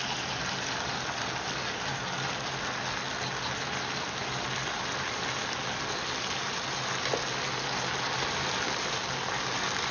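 Food sizzling faintly on an electric hot plate: a steady quiet hiss, with one light click about six and a half seconds in.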